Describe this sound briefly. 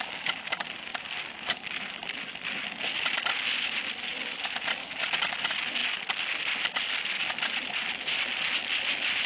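Specialized Epic Pro mountain bike running fast down a dirt singletrack: the knobby tyres make a steady rough noise on dirt and gravel, with frequent sharp clicks and rattles from the bike.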